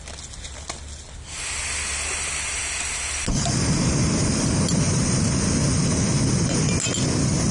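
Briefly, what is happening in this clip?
A pot of water heating for tea.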